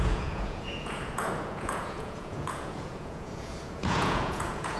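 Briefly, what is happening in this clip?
Celluloid-type table tennis ball clicking off rackets and pinging off the table during play, the light ticks coming irregularly.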